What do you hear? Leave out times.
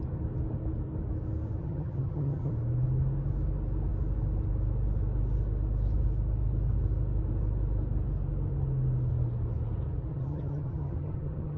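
A car driving on a paved road, heard from inside the cabin: a steady low rumble of engine and tyres.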